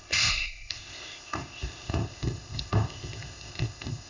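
Wheeler torque screwdriver being worked on a scope-base screw: one sharp click about a third of a second in, then a run of lighter, irregular ticks.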